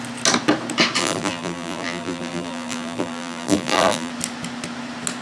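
Plastic Lego bricks clicking and clattering as pieces of a Lego motorcycle model are pulled apart and handled, in scattered short clicks with a louder rattling cluster about three and a half seconds in. A faint steady low hum lies underneath.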